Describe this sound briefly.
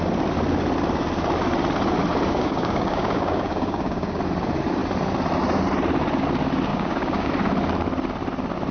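US Coast Guard MH-60 Jayhawk helicopter hovering low over water, its rotor and engines running steadily.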